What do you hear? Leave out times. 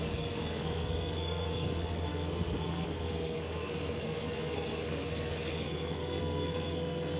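Diesel engine of farm machinery running steadily at constant speed.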